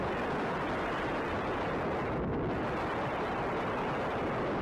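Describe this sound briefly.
Loud, steady rush of wind over a camera riding on a Radian RC glider in a fast dive.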